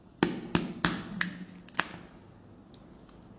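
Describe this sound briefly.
A Kinder Joy egg being opened by hand: its foil-and-plastic wrapper and the foil seal on the plastic cream tray crinkle, crackle and tear, with sharp irregular clicks and taps from the plastic shell being handled.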